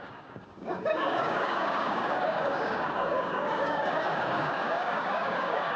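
Sitcom studio audience laughing, swelling up about a second in and carrying on steadily as a crowd laugh.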